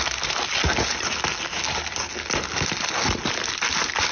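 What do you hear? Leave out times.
Bubble wrap crinkling and rustling in the hands as masking tape is picked and peeled off it.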